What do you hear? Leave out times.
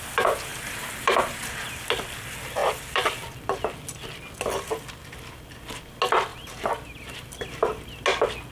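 A wooden spoon stirs raw basmati rice with whole spices in a coated cooking pot, with sharp taps and scrapes of the spoon against the pot.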